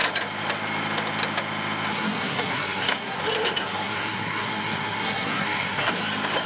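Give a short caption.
Backhoe engine running steadily at idle.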